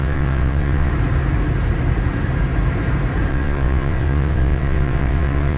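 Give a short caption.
Steady low rumble of tyres and engine heard from inside a car's cabin while cruising on a motorway.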